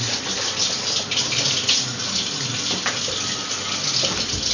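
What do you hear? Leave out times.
Water running from a tap.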